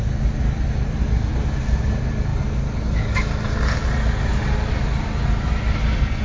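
Steady low rumble of an idling car, heard from inside its cabin, with two short faint clicks about three and three and a half seconds in.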